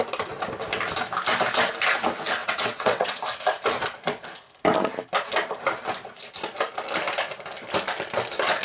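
Rapid crinkling and clattering of plastic toy packaging as a Littlest Pet Shop Hungry Pets figure is worked free of its can, with a short break about four and a half seconds in.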